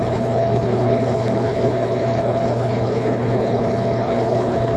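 Steady mechanical hum of a room ventilation fan, with a faint steady whine held above it.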